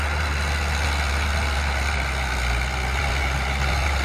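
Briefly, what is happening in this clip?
Diesel engine of a wheeled forestry forwarder running under load as it works through deep mud, a steady low drone.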